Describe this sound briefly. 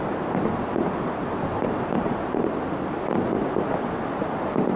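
Aerial fireworks shells about 2.5 km away.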